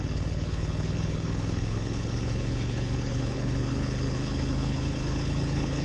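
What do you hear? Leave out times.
Ducati Monster 900's air-cooled L-twin engine running under way, its pitch rising and falling with the throttle.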